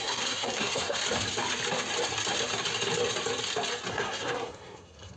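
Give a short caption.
Wire whisk beating sugar water with mint leaves in a stainless steel bowl.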